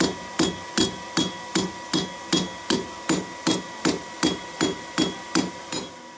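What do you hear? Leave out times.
Hand hammer striking a red-hot 5 mm steel bar on an anvil, forging a wing shape.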